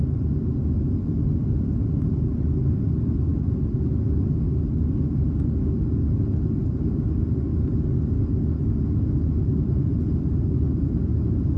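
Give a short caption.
Steady low cabin rumble of a jet airliner in flight, engine and airflow noise heard from a window seat over the wing.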